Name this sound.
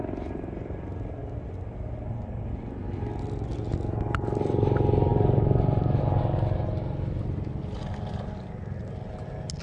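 engine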